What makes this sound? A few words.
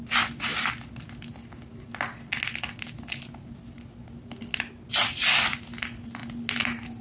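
slate pencil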